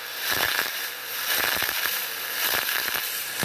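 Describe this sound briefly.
MIG welding arc on aluminum from a Lincoln Magnum 100SG spool gun: a continuous crackle that sounds good for a well-set arc.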